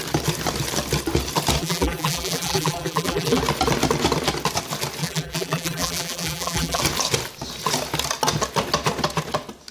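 Wire balloon whisk beating waffle batter in a stainless steel bowl: a fast, continuous rattle of the tines scraping and clicking against the metal, with two brief pauses near the end.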